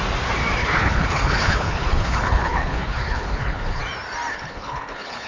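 Wind buffeting the microphone as a fluctuating low rumble that drops away suddenly about four seconds in, with a few short bird calls in the background, one clearer call near the end.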